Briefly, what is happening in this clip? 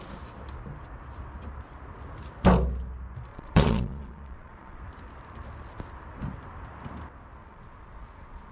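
A wheelbarrow of soil being tipped and emptied onto a pile: loose earth scrapes and crunches.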